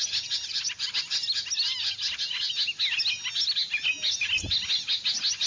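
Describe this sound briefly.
Dense, loud chorus of many small songbirds chirping and whistling over one another: a mixed bird-lure recording combining bulbuls and flycatchers.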